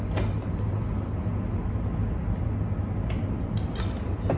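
Banana peel being bitten and pulled off with the teeth: a few short, wet mouth clicks and smacks, over a steady low hum.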